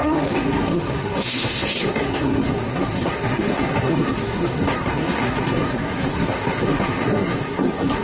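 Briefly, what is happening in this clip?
A Tobu Spacia limited-express electric train passing close by, its wheels clicking steadily over the rail joints.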